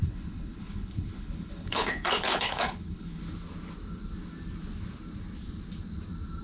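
A quick run of clinks and knocks of dishes and pots being handled, about two seconds in and lasting under a second, over a low steady room hum.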